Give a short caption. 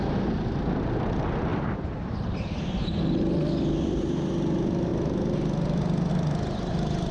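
Rental go-kart engine running at speed, heard from on board. Its pitch rises and falls with the throttle through the laps.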